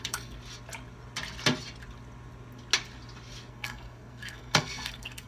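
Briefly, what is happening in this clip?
Long metal spoon stirring cheese curds in warm whey in a stainless steel stockpot: liquid sloshing, with irregular clinks and taps of the spoon against the pot's side and bottom, under a steady low hum. The curds are being warmed toward 115 degrees and pressed against the pot's side so they knit together for mozzarella.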